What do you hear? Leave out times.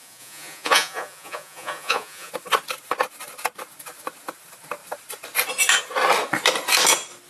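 Screwdriver backing out the small screws of a sheet-metal motor cover: light metallic clicks and scrapes.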